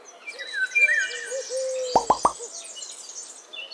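Birds chirping and trilling, with a lower wavering hooting call and three quick loud plops about two seconds in.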